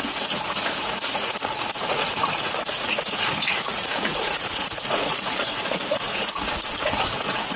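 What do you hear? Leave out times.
Rain falling steadily outside an open window: a constant hiss with many small patters and drip ticks throughout.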